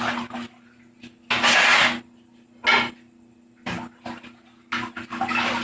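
Dishes being washed by hand in a metal basin: short separate bursts of water splashing and crockery clattering, with a ringing clink about two and a half seconds in. A faint steady low hum runs underneath.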